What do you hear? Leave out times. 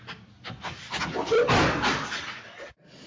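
A few light taps.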